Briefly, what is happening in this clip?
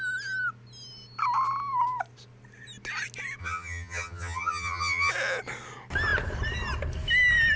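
A man's high-pitched, whining squeals of excitement, rising and falling in pitch.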